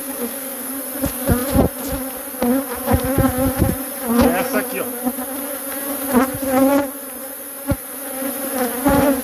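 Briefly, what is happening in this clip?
Honeybees buzzing around an opened hive in a dense, steady hum, with frequent short sharp knocks and taps over it.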